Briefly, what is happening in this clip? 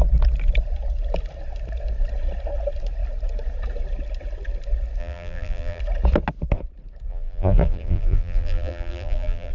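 Muffled underwater water noise picked up by a submerged camera, with a steady low rumble.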